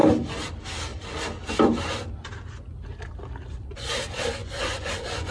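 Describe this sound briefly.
Stiff-bristle scrub brush scrubbing the bare sheet metal of a Toyota AE86 Corolla's wheel well and frame rail in rapid back-and-forth strokes, with a few sharp knocks of the brush against the metal.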